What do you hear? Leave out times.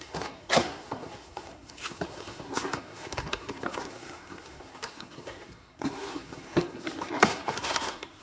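Cardboard box being opened and handled: flaps pulled open and moulded pulp packing shifted inside, an irregular run of scrapes, rustles and knocks.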